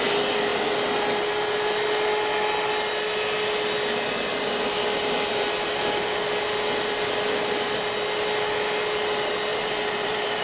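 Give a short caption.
RIDGID 18-volt compact hand vacuum (R860902, brushed motor) running with its crevice nozzle and extension tube, sucking up debris from carpet: a steady whine that is not too noisy.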